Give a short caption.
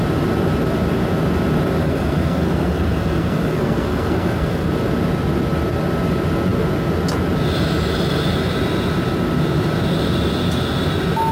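Inside the cab of an SNCF BB 27300 electric locomotive running along the line: a steady low rumble of wheels on rail with a constant thin whine.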